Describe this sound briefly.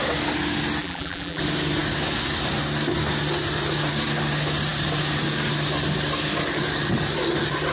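Pressure washer lance blasting a high-pressure water jet against a van's body panels and window: a steady hiss of spray with a steady low machine hum underneath.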